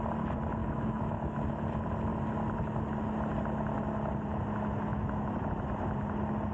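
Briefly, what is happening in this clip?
Royal Enfield Scram 411's single-cylinder engine running at a steady cruising speed, its exhaust note holding one even pitch throughout.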